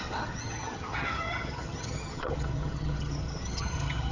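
Chickens clucking, with one sharp click about two seconds in.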